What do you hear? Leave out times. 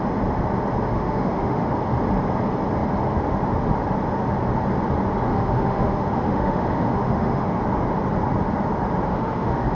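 Steady road and tyre noise of a car driving on a snow-covered road, heard from inside the cabin.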